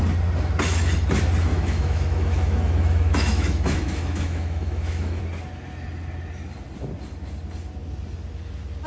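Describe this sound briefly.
Long Island Rail Road bilevel passenger train passing at speed, its wheels clacking irregularly over rail joints and switches.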